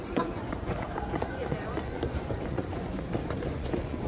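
Footsteps of a few people walking on stone paving, with faint voices in the background and one sharp click about half a second in, the loudest sound.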